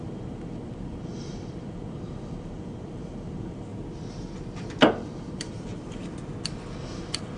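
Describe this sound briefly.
A steady low machine hum.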